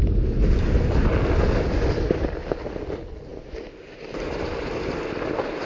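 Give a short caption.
Fat bike with 4.5-inch tyres rolling over a snowy trail, mixed with wind rumbling on the bike-mounted camera's microphone.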